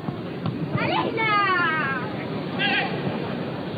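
A person's long, wavering cry falling in pitch about a second in, then a shorter wavering call about three seconds in. These are voices from the pitch or stands, picked up by the match's ambient microphones over faint low thuds.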